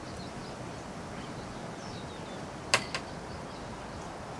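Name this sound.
craft stick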